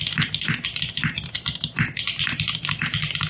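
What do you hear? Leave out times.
Typing on a Sanction TKL mechanical keyboard with an aluminum plate, lubed and filmed vintage Cherry MX Black linear switches and DCS-profile keycaps.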